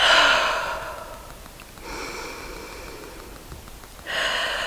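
A woman breathing hard, with three long heavy breaths out; the first is the loudest and fades away. She is out of breath from pushing a loaded touring bicycle up a steep hill.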